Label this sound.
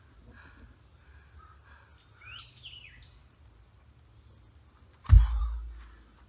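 dropped weight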